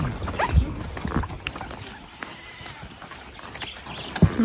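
Horses walking on a dirt trail, hooves clopping in scattered soft knocks, with short pitched calls and a louder one near the end.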